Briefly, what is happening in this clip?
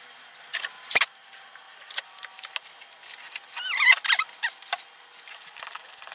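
Plastic mixing cups and a wooden stir stick being handled on a workbench: scattered small clicks and knocks.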